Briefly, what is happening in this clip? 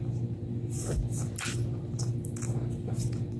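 Puppy gnawing a hard bully stick.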